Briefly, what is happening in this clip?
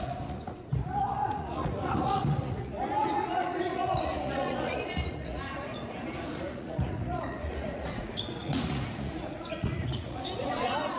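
Volleyball rally in a large gym: several sharp, irregular smacks of the ball being hit, echoing in the hall, with voices calling out around the court.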